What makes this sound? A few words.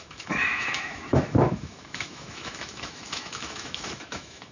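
plastic bag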